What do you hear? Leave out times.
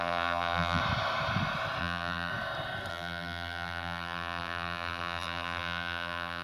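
Claas Lexion combine harvester running steadily at work harvesting grain: a continuous engine and machinery drone with a high whine.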